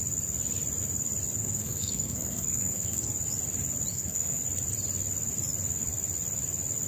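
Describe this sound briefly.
Steady high-pitched trill of crickets, unbroken and even, over a low steady rumble.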